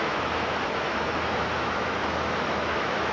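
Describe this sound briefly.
Jet engines of a Boeing 767-300ER airliner making a steady, loud rush as it rolls out along the runway after landing.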